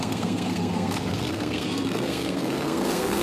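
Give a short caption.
Stick-shift Ford Mustang drag car's engine revving hard during a burnout, its pitch rising and falling again and again as the rear tyres spin.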